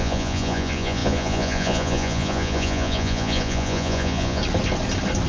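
Aquarium water in a red-eared slider turtle tank: a steady trickling and splashing, like a filter outflow running into the tank.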